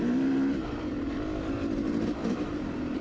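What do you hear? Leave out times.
Yamaha YZ250X two-stroke dirt bike engine being ridden, revving up and down over and over, its pitch climbing and dropping with the throttle.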